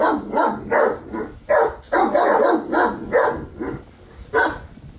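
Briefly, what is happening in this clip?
Dog barking in rapid, sustained runs.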